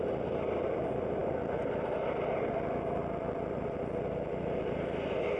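Aprilia SportCity scooter's engine idling steadily while stopped at a junction, with road traffic passing; a vehicle goes by close near the end.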